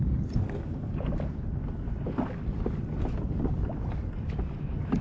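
Wind rumbling on the microphone over water lapping against a kayak's hull, with scattered light knocks and splashes.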